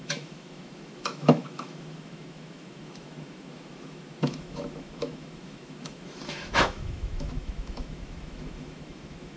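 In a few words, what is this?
key cutting machine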